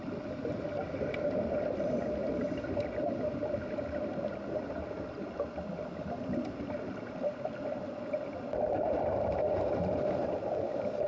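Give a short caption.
Scuba regulator breathing heard underwater.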